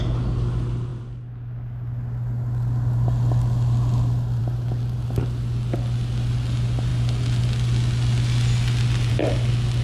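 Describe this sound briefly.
Tofu scramble frying in a skillet, sizzling steadily, with a few light clicks and taps.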